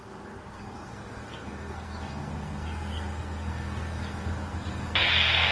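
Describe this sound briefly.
Radio activation tones: the radio channel opens with a hiss.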